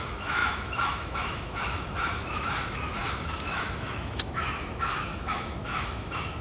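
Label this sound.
spider monkey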